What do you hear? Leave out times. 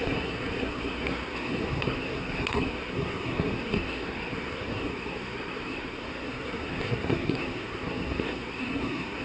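A steady low rumble with a few sharp knocks.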